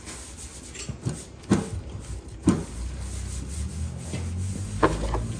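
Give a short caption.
Scattered clicks and clinks of small metal parts handled by gloved hands as a new 0.75 gph, 70° hollow-cone nozzle is fitted to a Carlin oil burner's brass nozzle adapter and electrode assembly.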